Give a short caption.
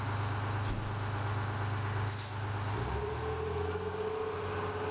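Fire truck's diesel engine running steadily in the station bay, with short hisses of the air brakes releasing.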